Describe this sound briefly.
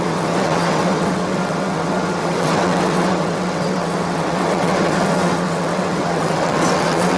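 OD (cylindrical) grinder running with a steady motor hum.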